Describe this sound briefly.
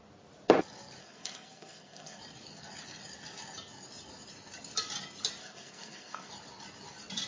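Kitchen utensils knocking, clinking and scraping against a pot or bowl.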